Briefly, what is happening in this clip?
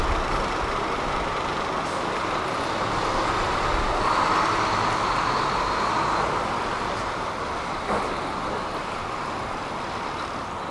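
A heavy motor vehicle running by.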